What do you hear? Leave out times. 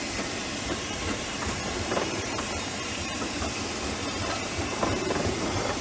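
A 1920 Huber steam traction engine running under steam.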